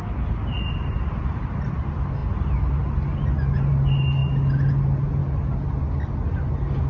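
A low steady hum, over which a bird gives a short high whistled note three times, about three seconds apart, with a few faint chirps.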